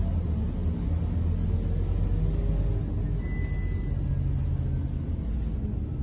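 Scania K230UB city bus under way, heard from inside the passenger cabin: its five-cylinder diesel engine and ZF automatic gearbox give a steady low rumble. A brief high tone sounds about halfway through.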